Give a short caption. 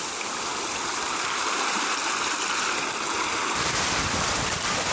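Small waves washing onto a sandy shore.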